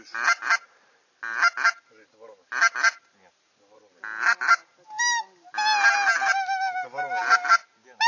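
Goose call blown in loud, clipped honks, in pairs about once a second, then a longer unbroken string of honks in the second half.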